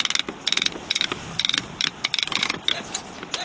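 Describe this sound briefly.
Wooden mallet tapping a carving gouge as it cuts into a wood relief panel.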